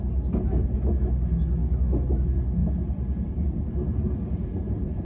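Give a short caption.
Passenger train in motion heard from inside the carriage: a steady rumble of the wheels on the track with an even hum.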